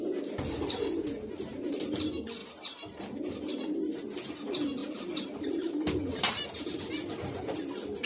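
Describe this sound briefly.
Pigeons cooing continuously, several calls overlapping in a low wavering drone, with small finch chirps and light clicks over the top.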